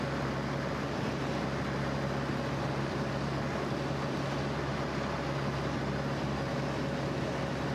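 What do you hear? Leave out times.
de Havilland Chipmunk's four-cylinder Gipsy Major engine and propeller running steadily in level flight, heard from inside the cockpit over a constant rush of airflow.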